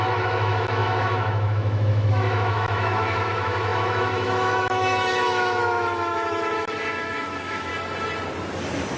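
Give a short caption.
Diesel freight locomotive passing while sounding its multi-chime air horn in long blasts, the chord dropping in pitch as it goes by, over the low drone of the engine.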